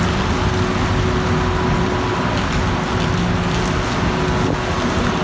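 Steady wash of heavy rain and car traffic on a wet street, with one short knock near the end.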